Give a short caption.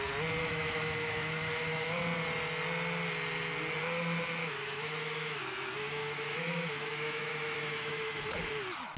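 DJI FPV drone's motors and propellers whining steadily as it flies, the pitch shifting slightly with throttle.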